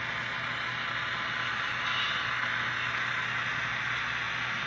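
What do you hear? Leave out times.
Model freight train cars rolling along the track.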